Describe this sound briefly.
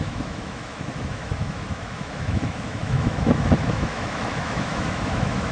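Wind buffeting the microphone over lake surf breaking on a sandy beach.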